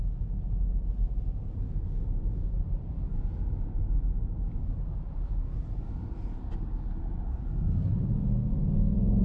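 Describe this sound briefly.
Dodge Durango R/T's 5.7-litre Hemi V8 and tyre noise on a wet road, heard from inside the cabin: a steady low rumble while cruising in traffic, with a couple of sharp knocks.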